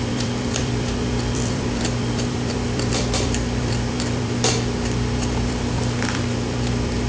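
Scattered small clicks and scrapes of a scalpel cutting and working the skin of a mule deer's lips and nose, with a cluster of clicks near the end, over a steady low hum.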